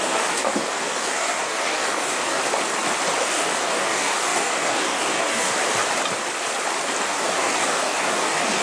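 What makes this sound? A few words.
stream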